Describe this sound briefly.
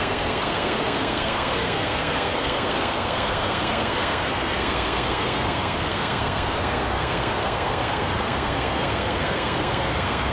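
Steady rush of ocean surf washing onto a rocky shoreline, an even noise with no swells or breaks.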